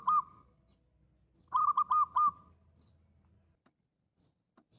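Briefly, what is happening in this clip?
Zebra dove (perkutut) cooing: a soft trill.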